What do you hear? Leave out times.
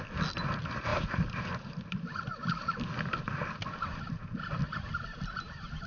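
Small inflatable boat at sea during jigging: water slapping the rubber hull and the rattle of a spinning reel being cranked as the jig is worked.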